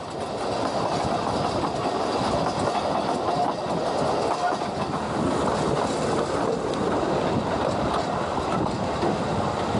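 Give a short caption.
Narrow-gauge train of the Talyllyn Railway running.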